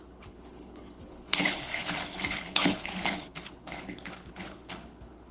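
A wooden spoon stirring and scraping sauce-coated soy curls around a bowl. The scraping starts about a second in as a quick run of strokes and tapers off near the end.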